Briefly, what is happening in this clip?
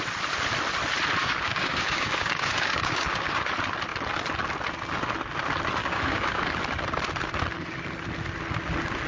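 Two-stroke Evinrude outboard on a small speedboat running at speed.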